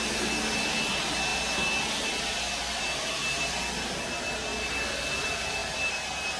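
Battery-powered handheld leaf blower running steadily, a rush of air with a steady high whine, blowing dirt along the grooved metal floor of a trailer.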